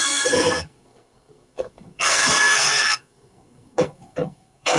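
12-volt cordless screwdriver motor running in short trigger bursts: a fading run at the start and a steady run of about a second near the middle, with a few clicks between.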